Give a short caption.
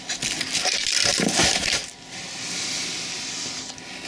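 Clear plastic packaging bags crinkling and rustling in irregular bursts as they are handled and pulled open in a cardboard box, with scattered sharp clicks and knocks.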